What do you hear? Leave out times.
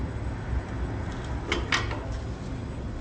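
Pipe wrench clinking and scraping on threaded steel pipe fittings as they are tightened, with a few sharp metal clicks.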